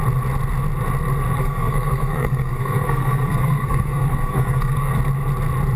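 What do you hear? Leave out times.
Steady wind rush and low road rumble of a bicycle rolling along a paved path, heard through a GoPro's housing on the handlebars.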